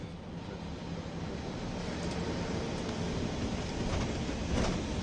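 Steady rumble and rattle of a moving vehicle heard from inside its cabin, slowly growing louder, with a few faint clicks.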